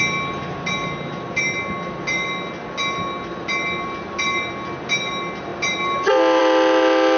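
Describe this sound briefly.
Amtrak San Joaquins push-pull passenger train pulling out of the station.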